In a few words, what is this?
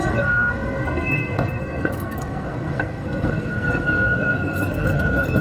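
siren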